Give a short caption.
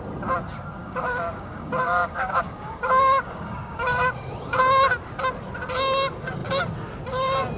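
Geese honking.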